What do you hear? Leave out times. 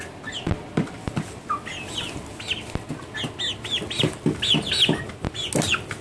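Young chickens clucking and chirping, many short calls overlapping, with scattered clicks and rustles of pecking and scratching in wood shavings.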